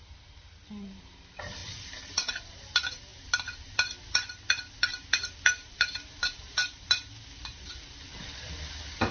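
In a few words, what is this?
frying onions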